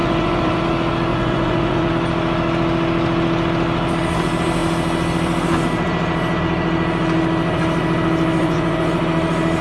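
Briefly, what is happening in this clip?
Backhoe loader's diesel engine running steadily under load while its bucket digs soil.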